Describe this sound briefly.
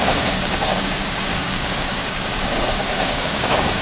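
Steady engine and road noise inside a day-cab semi truck's cabin cruising at highway speed.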